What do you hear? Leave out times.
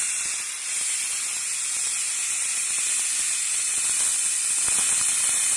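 An LVD-CNC plasma cutting machine's torch hisses steadily as its arc cuts through steel plate.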